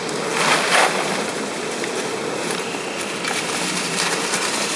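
Mountain bike tyres rolling and crackling over dry fallen leaves on a dirt trail, the crackling getting louder near the end as the bike comes closer. A brief loud rustle about a second in.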